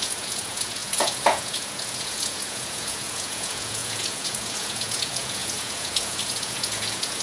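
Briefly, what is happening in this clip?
Steady rain falling, with many close drops ticking.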